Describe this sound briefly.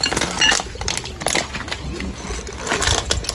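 Irregular rustling and crackling broken by sharp clicks and knocks.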